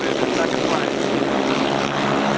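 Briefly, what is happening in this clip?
A pack of solo grasstrack racing motorcycles, with single-cylinder engines, running flat out together in a steady droning chorus whose pitch shifts slightly as the riders slide through the bends.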